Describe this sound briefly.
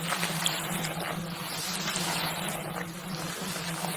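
Steady water-like hiss, like trickling or running water, over a low steady hum.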